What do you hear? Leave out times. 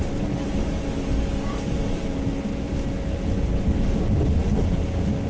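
Tatra-Yug K1-T306 tram running along the track, heard from inside the car.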